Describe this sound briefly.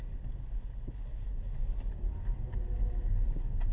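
Low, steady rumble of a car's engine and tyres heard from inside the cabin as the car rolls slowly forward, with a few faint small clicks.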